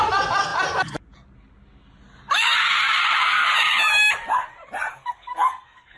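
A loud scream lasting about two seconds, followed by short yelps or laughs. A thud and excited voices are heard right at the start.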